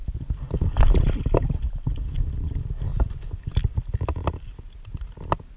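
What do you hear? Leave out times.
Handling noise on a body-worn GoPro as an angler grabs and lifts a landed largemouth bass.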